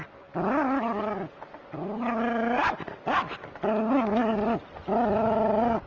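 Small white-and-black dog barking at a snake in the water: four long, wavering, drawn-out barks, each close to a second, with short gaps between them.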